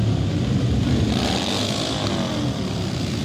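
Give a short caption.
A line of heavy cruiser and touring motorcycles riding past one after another, engines running loud.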